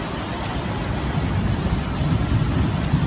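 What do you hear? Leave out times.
Steady hiss of heavy rain and rushing floodwater.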